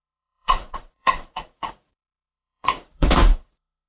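Handling clicks and knocks of a project box and its cold shoe adapter being fitted to a metal cold shoe mount: five quick taps in the first half, then a longer, louder knock near the end.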